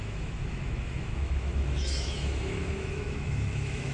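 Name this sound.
kitten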